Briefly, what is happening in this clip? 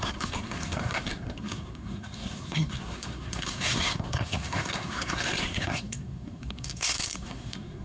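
A trading-card blaster box being torn open by hand, with crinkling plastic wrap and ripping cardboard in irregular bursts.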